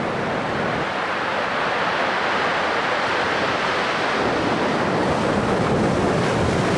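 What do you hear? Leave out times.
Ocean surf rushing and breaking in a continuous wash, with some wind on the microphone.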